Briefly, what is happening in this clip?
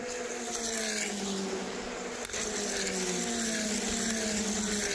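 A pack of W Series single-seater race cars with turbocharged four-cylinder engines going past one after another at racing speed, each engine note dropping in pitch as it goes by.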